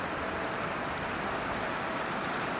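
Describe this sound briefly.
Flooded river rushing fast over a submerged riverside walkway, a steady, even noise of flowing water.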